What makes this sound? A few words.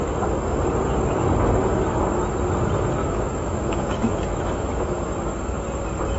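nestling birds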